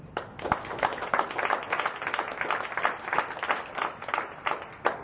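A small audience applauding: many hands clapping unevenly, starting about half a second in and dying away at the very end.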